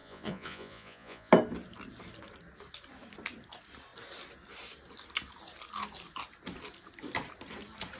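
Close-up eating sounds of people eating rice and fish curry with their hands: chewing, lip-smacking, crunching, and the wet squish of fingers in the food, with a sharp louder smack about one and a half seconds in.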